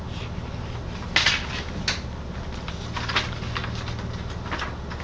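Pages of a thick handmade paper journal being turned by hand: a few short paper rustles and flaps, the loudest about one and a half seconds in, over a steady low hum.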